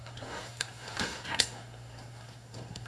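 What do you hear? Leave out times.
Small metal and plastic cable parts and tools being picked up, handled and set down on a tabletop.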